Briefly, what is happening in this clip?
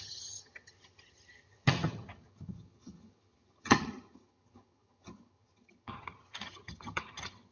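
Rusted metal chain links clicking and scraping as pliers and fingers work them loose from a cast iron scale mirror frame.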